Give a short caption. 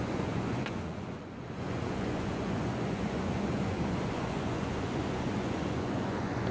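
River rapids rushing in a steady, even roar of water.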